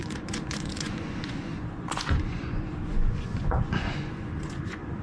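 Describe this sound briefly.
A steady low hum.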